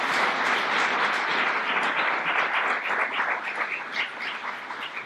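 Audience applauding, loudest at first, then thinning out into scattered claps toward the end.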